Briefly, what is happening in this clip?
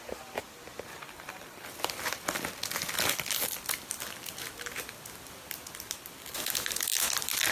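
Clear plastic bag crinkling as it is handled.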